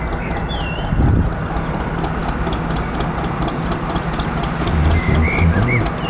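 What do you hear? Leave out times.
A narrowboat engine running steadily under a rushing noise of water and wind. After a sudden cut, birds chirp over a lower, steady engine hum.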